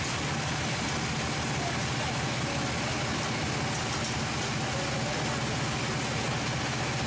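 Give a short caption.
Sawmill band saw running steadily while sawing a teak log: a constant low machine hum under a loud hiss.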